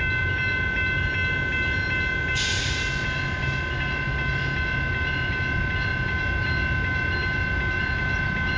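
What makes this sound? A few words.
train horn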